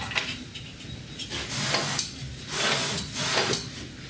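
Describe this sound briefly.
Metal crosscut fence and mitre gauge of a Festool table saw being handled and fitted: bouts of scraping and sliding with clattering metal clicks as the fence is swung, clamped in place and a plywood piece is pushed against it.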